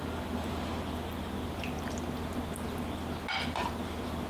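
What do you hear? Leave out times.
A small ladle clinking against ceramic bowls as cold store-bought naengmyeon broth is scooped and poured over a bowl of noodles.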